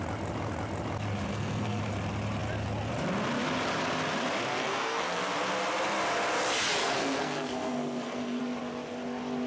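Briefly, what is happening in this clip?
Drag race car V8s at a drag strip. First a race car's engine revs up and is held high through a burnout. After a cut, an engine rumbles at low revs while the car rolls past.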